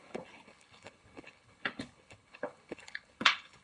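Close-miked mouth sounds of eating and drinking: soft chewing smacks and clicks, and gulps of water from a plastic bottle. The loudest comes about three and a half seconds in.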